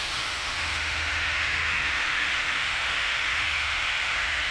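Lionel 2-6-4 O-gauge model steam locomotive running, with a simulated steam-engine soundtrack played from a Bluetooth speaker in its tender: a steady hiss over a low rumble. The sound grows louder about half a second in and drops suddenly near the end.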